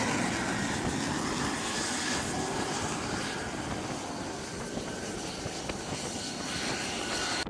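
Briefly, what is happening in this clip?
F-35C fighter jet's F135 turbofan engine with a high whine, growing louder as the jet approaches the carrier deck.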